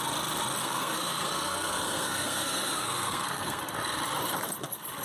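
Small motorcycle engine running steadily under way, with a brief dip in the sound near the end.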